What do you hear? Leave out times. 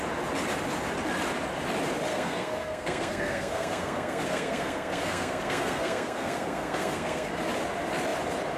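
Keisei 3000 series commuter train running at a steady speed, heard from inside the car: an even rumble of wheels on rail with rail-joint clicks and a faint steady whine.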